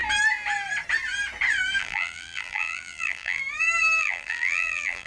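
A rapid series of shrill animal calls, each a short cry that rises and falls in pitch, overlapping one another.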